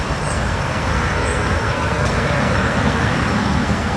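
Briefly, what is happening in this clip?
Outdoor ambience.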